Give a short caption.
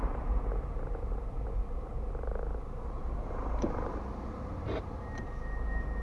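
Low engine and road rumble inside a car's cabin at low speed in traffic.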